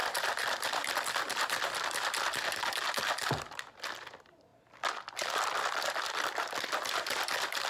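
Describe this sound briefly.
A plastic shaker bottle of protein shake being shaken hard, the liquid sloshing and rattling inside, in two long bouts with a short pause between. A couple of single knocks follow.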